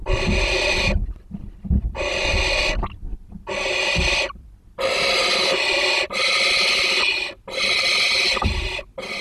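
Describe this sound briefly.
Barn owls hissing.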